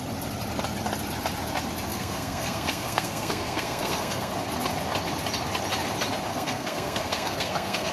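Small park train's open passenger cars rolling past on their rails, a steady rumble with the wheels clicking again and again on the track.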